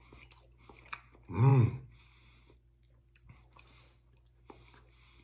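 A person chewing a mouthful of potato salad, with soft wet mouth sounds and small clicks. About one and a half seconds in comes a short hummed 'mm', the loudest sound.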